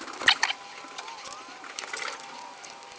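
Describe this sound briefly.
Small clicks, clinks and knocks of hand-work: metal washers, a screwdriver and a plastic lamp holder being handled and screwed together, with scattered faint short squeaks and a faint steady tone underneath.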